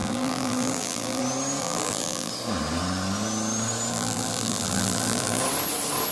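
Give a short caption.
Drag-prepped Isuzu D-Max pickup's turbodiesel engine revving hard through a tyre-smoking burnout.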